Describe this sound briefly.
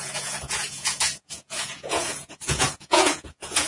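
Latex modelling balloons rubbing and squeaking against each other and the hands as they are twisted and bent into shape. The sound comes in uneven bursts with short gaps.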